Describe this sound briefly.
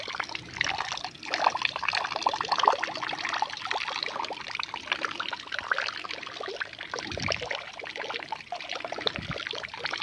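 Heavy rain mixed with hail, a dense, steady patter of countless small impacts with the sound of water running.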